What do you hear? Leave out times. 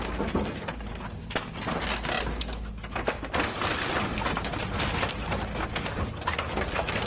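Excavator bucket crushing and breaking up a pile of wooden boards and framing: many sharp cracks, snaps and splintering wood, over the steady low hum of the excavator's engine, easing off briefly a few times.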